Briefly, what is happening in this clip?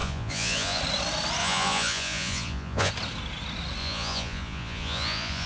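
Arrma Granite 4x4 BLX RC monster truck driving on wet concrete, its brushless electric motor whining up and down in pitch as the throttle is worked. A few sharp bangs come through as the truck lands from jumps.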